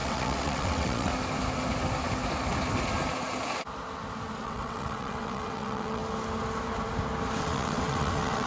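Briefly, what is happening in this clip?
John Deere combine harvesting corn: its engine and threshing machinery running steadily under load as the corn head takes in the stalks.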